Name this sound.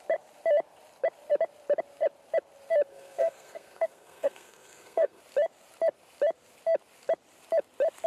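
metal detector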